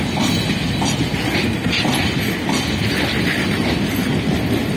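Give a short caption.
Indian Railways express passenger coaches rolling past on the adjacent track.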